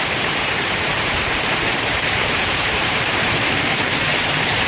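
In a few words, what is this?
rain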